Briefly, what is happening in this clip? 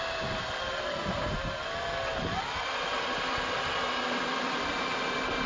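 Cordless drill boring a roughly 8 mm hole through an outboard motor's casing.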